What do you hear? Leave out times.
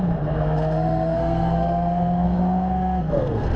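Rally car engine at full throttle heard from inside the cabin, its pitch climbing and stepping through upshifts.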